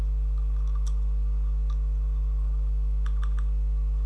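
A few separate keystrokes on a computer keyboard as text is typed, with three quick ones a little past three seconds in, over a loud steady electrical hum.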